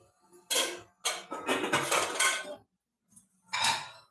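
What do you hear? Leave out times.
Dishes and cutlery clattering as they are handled: short, sharp clinks and knocks in irregular bursts.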